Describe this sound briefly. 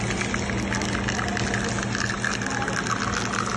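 Commercial espresso machine pulling a shot: a steady low pump hum under the fine trickle of espresso streaming from the portafilter spouts into a ceramic cup.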